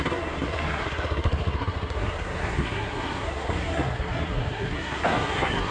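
Motorcycle engine running while riding, mixed with heavy low wind rumble on the microphone.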